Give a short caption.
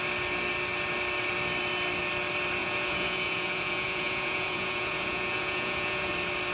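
1999-built CNC router's vacuum equipment running with a steady loud rush and fixed hums.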